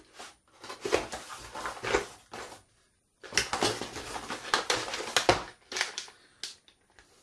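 Metal wrenches clinking and their plastic packaging rustling and crackling as the set is unpacked by hand, in irregular spells with a brief silence about two and a half seconds in.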